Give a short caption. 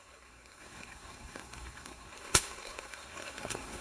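Scattered sharp clicks and knocks over a faint background hiss.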